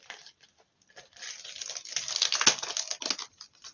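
Crinkly plastic packaging being handled: a clear packet of adhesive rhinestones rustling and crackling for about two seconds, starting about a second in.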